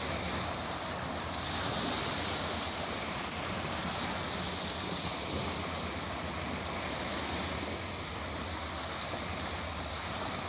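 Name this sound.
waves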